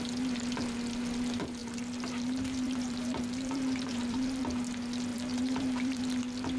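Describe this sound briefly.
Ham, sausage, beef and onions sizzling in oil on a flat steel griddle, with metal tongs clicking and scraping against the griddle as the food is turned.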